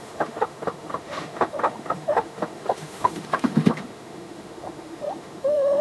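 Hen in a straw nest box, rustling and pecking at the straw as she tucks it around herself over her eggs: a quick run of small dry crackles and ticks for about four seconds. Then a short, low cluck about five and a half seconds in and two brief clucks just after.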